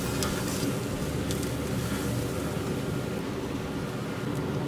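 Steady low mechanical hum of a running motor or fan, with a few faint light taps as raw chicken wings are laid on a pellet smoker's steel grate.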